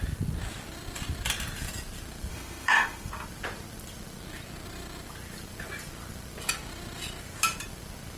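Kitchen utensils knocking against dishes and a small metal saucepan: a few separate clacks, the sharpest about two and a half seconds in, then lighter taps later as a spoon scoops sauce from the pan.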